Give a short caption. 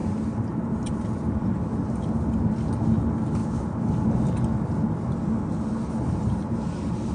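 Inside a moving car: a steady low rumble of engine and road noise, with a few faint clicks and rattles.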